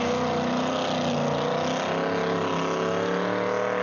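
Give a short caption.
A mud truck's engine at high revs under heavy load in deep mud.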